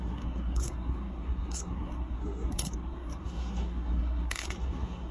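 A few small, sharp metallic clicks and taps from steel tweezers working in a brass lock cylinder while its pins are picked out, one sharper click near the middle, over a low steady hum.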